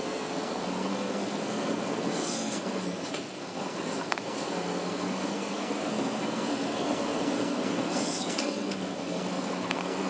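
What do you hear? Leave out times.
Car driving at low speed, engine hum and road noise, the hum rising and falling in pitch several times as the car speeds up and eases off.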